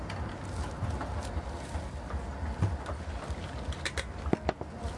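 Stainless steel cookware clinking, a few sharp ringing strikes close together about three and a half seconds in, while soup is poured from a steel cup into a plastic bag. Under it runs a steady low outdoor rumble.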